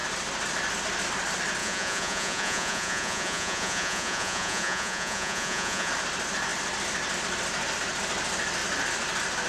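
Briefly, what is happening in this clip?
IFA S4000 truck's four-cylinder diesel engine running steadily soon after a cold start.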